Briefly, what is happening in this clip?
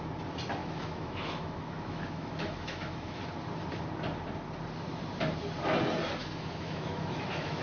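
Fishing boat's engine running steadily, with occasional clanks and knocks of cages and gear being handled on deck.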